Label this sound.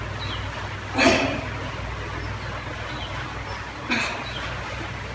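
breathing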